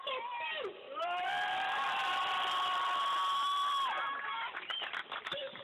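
A boy shouting into a microphone through a loudspeaker: a few quick words, then one long held shout lasting about three seconds, with a crowd cheering.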